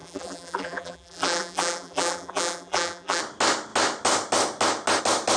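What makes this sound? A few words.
cordless drill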